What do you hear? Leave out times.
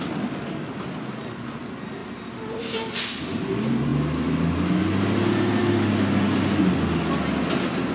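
New Flyer D40LF diesel bus running, heard from inside the cabin.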